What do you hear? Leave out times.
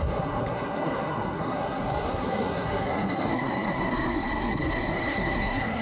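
Copenhagen Metro driverless AnsaldoBreda train pulling away from the platform, its electric traction motors giving a whine that climbs slowly in pitch as it gathers speed, over the rumble of the wheels on the rails.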